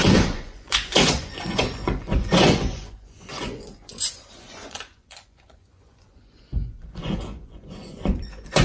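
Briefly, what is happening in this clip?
Cordless drill driving into drywall in short, uneven bursts.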